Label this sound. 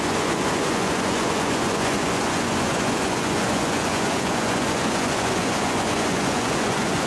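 floodwater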